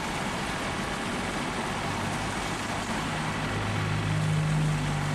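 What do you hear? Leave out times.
Diesel double-decker bus pulling away from a stop.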